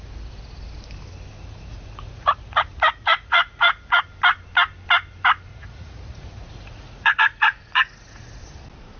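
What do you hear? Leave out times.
Turkey hen yelps.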